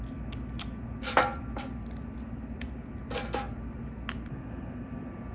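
A few light crunches and taps, the loudest about a second in: toasted bread croutons being lifted off a baking tray and dropped into a bowl of bean stew.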